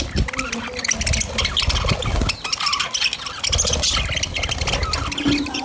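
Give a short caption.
A flock of budgerigars chirping and chattering as they feed at a seed dish, with short high calls coming thick and fast and sharp clicks mixed in.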